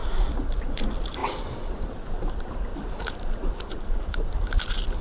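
A hard plastic lure and its treble hooks clicking a few times as they are worked out of a hybrid striped bass's mouth by hand, over a steady low rumble.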